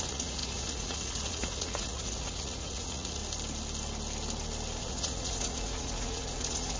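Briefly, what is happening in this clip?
Food sizzling in a pan on a small wood stove.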